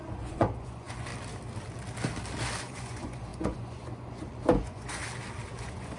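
Clear plastic bags rustling and crinkling as they are handled, with a few sharp knocks spaced a second or so apart, over a steady low hum.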